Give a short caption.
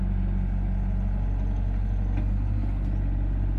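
Hitachi hydraulic excavator's diesel engine running steadily under working load as the boom and bucket move through mud, its note rising and falling slightly.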